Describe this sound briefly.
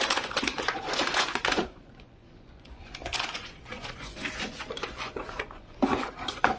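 Plastic anti-static bag crinkling and a cardboard box rustling and tapping as a motherboard is lifted out of its packaging. The sound comes in irregular bursts of clicks and crinkles.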